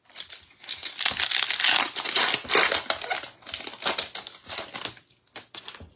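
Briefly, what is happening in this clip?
A foil-wrapped Score football card pack being torn open and crinkled by hand: a few faint handling rustles.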